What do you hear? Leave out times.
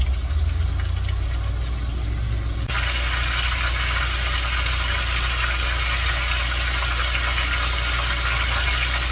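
Battered chicken wingettes deep-frying in a pan of hot oil.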